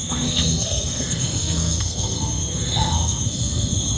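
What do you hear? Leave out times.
A steady high-pitched insect trill over a low background hum, with a few faint clicks.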